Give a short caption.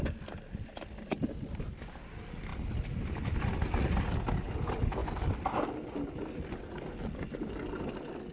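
Specialized Turbo Levo electric mountain bike ridden over a rough trail, with frequent knocks and rattles from tyres and frame over stones and wind rumbling on the microphone.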